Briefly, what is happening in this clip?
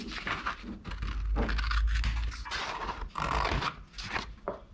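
Scissors cutting through thick painted paper in a series of crisp, noisy snips and paper rustles. Before that, faint scratching of a fine-tip pen on paper.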